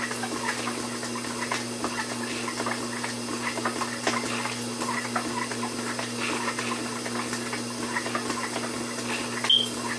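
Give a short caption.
Electric pottery wheel running with a steady motor hum while hands work the wet clay of a spinning platter, giving faint irregular squelches and scrapes.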